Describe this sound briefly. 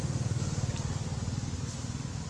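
A motor vehicle's engine going by.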